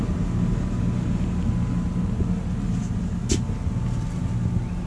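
A steady low mechanical hum, with one short click about three and a half seconds in.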